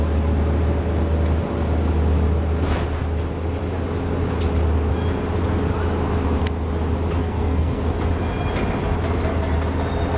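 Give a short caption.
Long-reach demolition excavator working: its diesel engine runs with a steady low hum while the grab breaks up masonry in a continuous rumble. Several sharp crashes of falling debris stand out.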